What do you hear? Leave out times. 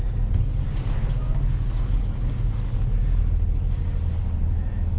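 Peterbilt rollback tow truck's diesel engine running as the truck drives slowly, heard from inside the cab: a steady low rumble with road and wind noise over it.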